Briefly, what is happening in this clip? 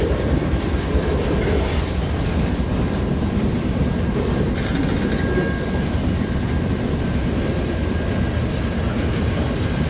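Norfolk Southern diesel locomotives passing close with a deep, fast engine throb.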